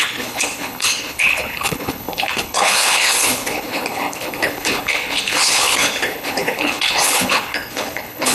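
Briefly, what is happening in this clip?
Close-up eating sounds: chewing stewed lamb rib meat and rice, with chopsticks clicking against the bowls and plate.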